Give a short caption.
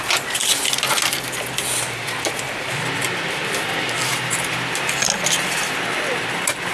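Scattered light clicks and taps as small oak dovetail pieces, a trigger clamp and a chisel are handled on a wooden workbench, over a low steady hum.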